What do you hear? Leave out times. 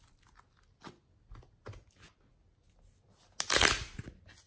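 Soft modelling clay being pulled and squeezed by hand, giving bursts of sticky crackling and tearing sounds with short pauses between them.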